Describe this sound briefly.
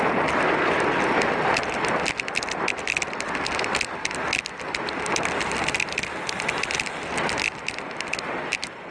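Wind rushing over a bicycle-mounted camera's microphone with tyre and road noise as the bike rides, plus scattered sharp clicks and rattles.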